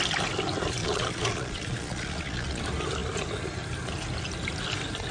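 Tap water running steadily into a sink basin, splashing over a wet cloth held and rinsed under the stream, with a few brief splashes early on.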